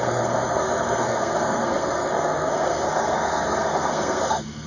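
Handheld gas torch burning with a steady hiss as its blue flame is played over a PVC knife sheath to scorch and colour it. The hiss stops suddenly about four and a half seconds in.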